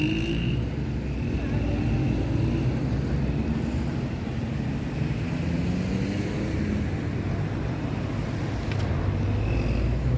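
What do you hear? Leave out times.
City street traffic: a steady rumble of car engines idling and moving through an intersection.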